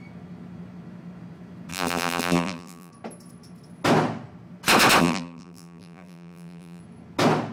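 Rental rifle firing on full auto at an indoor range, the shots echoing off the walls. A burst of rapid shots comes about two seconds in, a short one near four seconds, another burst about five seconds in, and a last short one near the end, after which the gun jams.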